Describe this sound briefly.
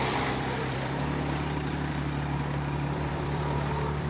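BMW 1M's twin-turbo inline-six starting through an Akrapovic exhaust.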